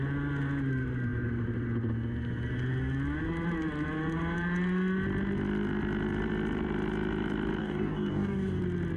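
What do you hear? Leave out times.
Racing kart engine heard from the kart itself.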